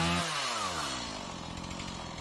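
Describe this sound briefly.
Small Stihl two-stroke chainsaw idling between four bursts of throttle: two short revs.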